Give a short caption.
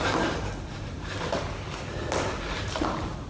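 A person doing full burpees on a hard hall floor.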